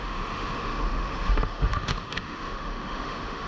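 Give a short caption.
Heavy whitewater rapids rushing around a kayak, with water splashing over the boat and onto the camera.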